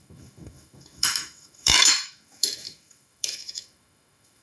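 Table knife cutting a slice of soft orange sponge cake, with a few short scrapes and clinks of the blade against the plate; the loudest is a sharp clink with a knock about two seconds in.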